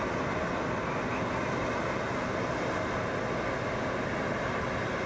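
Steady outdoor background noise: an even, unbroken roar with no distinct events.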